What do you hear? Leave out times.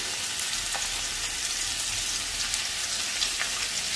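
Masala-coated sardines shallow-frying in hot oil on a dosa griddle.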